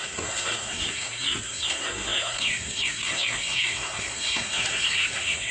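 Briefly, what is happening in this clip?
Small birds calling.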